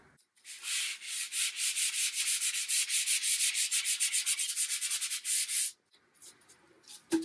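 Hand sanding with a sanding sponge, rubbed quickly back and forth over a dried, stained wooden panel, at about six strokes a second. It stops about six seconds in.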